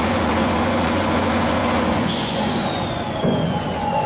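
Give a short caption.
Heavy machinery running steadily with a low hum and a high whine.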